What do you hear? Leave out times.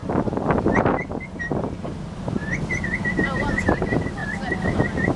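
A boat's engine runs with a steady low hum while water rushes and splashes along the hull.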